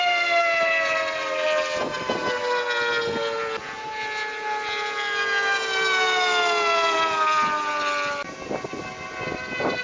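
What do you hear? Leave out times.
Propeller airplane engines passing overhead, played back sped up, giving a high whine of many tones that slides slowly down in pitch.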